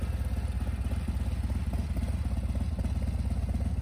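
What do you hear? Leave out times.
Harley-Davidson CVO Ultra Limited's Milwaukee-Eight 114 V-twin idling steadily through its twin exhausts, with a deep, even rumble.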